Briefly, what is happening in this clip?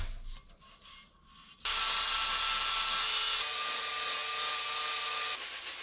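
Cordless drill spinning a small wire brush against the spokes of a car wheel, scrubbing dirt out of curb-rash grooves and gouges: a steady whirring scrape.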